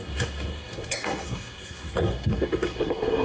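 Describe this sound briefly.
White-crested black Polish chickens pecking at food on hard dirt ground, with a scatter of sharp pecking taps and a few short, soft clucks.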